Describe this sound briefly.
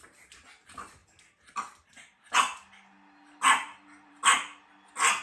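French bulldog puppy barking in play at a cat.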